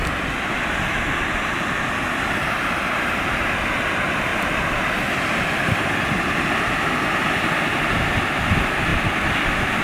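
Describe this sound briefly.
Crude oil spraying under pressure from an illegal tap in an oil pipeline, a steady, loud rushing hiss, with wind buffeting the microphone.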